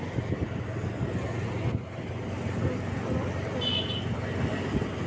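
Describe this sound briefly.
Road vehicle running along a street, heard from on board with its engine rumble, tyre and traffic noise and wind on the microphone.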